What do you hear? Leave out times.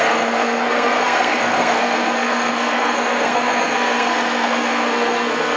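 TGV Réseau Duplex high-speed train moving slowly past at low speed, its power car giving a steady whirring of cooling fans with an electric whine on top.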